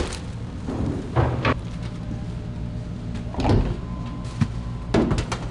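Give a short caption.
Irregular knocks and clunks, about seven in all.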